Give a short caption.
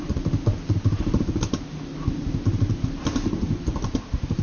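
Computer keyboard typing: a quick, irregular run of faint keystrokes as a sentence is typed.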